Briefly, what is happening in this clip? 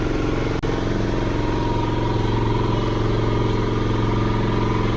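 Truck engine idling steadily, an even hum that does not change.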